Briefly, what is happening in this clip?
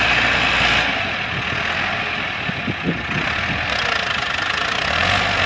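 Massey Ferguson 385 tractor's four-cylinder diesel engine running under load as it pulls a chisel plow through the soil, its note shifting a few times.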